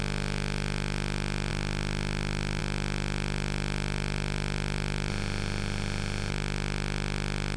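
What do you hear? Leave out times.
Steady electrical hum with hiss and no programme sound.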